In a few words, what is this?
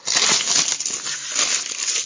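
plastic wrap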